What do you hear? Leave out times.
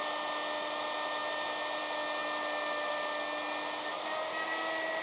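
Electric plunge router running steadily, its straight bit cutting a rebate into a plywood board. The motor's whine dips a little in pitch at times as the bit takes load.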